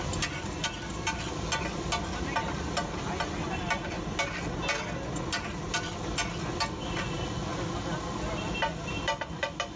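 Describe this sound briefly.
Metal spatula striking and scraping a large flat iron griddle as tomatoes and capsicum are chopped and stirred in butter.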